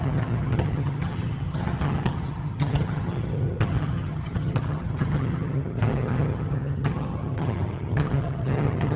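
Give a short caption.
Basketballs bouncing and being dribbled on a gym floor: many irregular thuds, overlapping.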